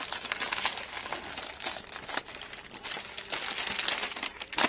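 Crinkling and rustling of the shop wrapping around sliced mortadella as it is unfolded by hand, a dense continuous crackle.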